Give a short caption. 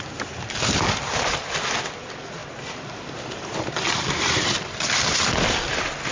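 Someone moving about and handling materials: footsteps, rustling and crackling.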